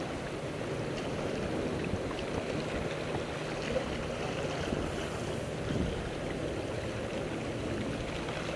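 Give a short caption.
Wind buffeting the microphone and waves washing against a rocky shoreline.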